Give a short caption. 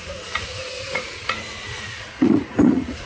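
Spoon stirring freshly added tomato, scallion and sweet pepper in a hot pot with a light sizzle, the spoon clicking against the pot several times.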